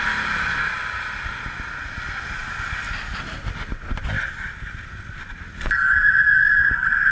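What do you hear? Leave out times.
A steady, high-pitched mechanical whine from an ATV stuck in a mud hole.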